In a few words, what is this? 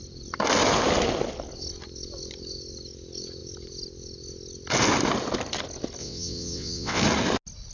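digging tool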